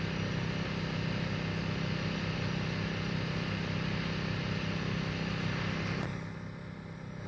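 An engine running steadily with a hiss over it. About six seconds in, the hiss cuts out for a second or so while the engine keeps running, then comes back.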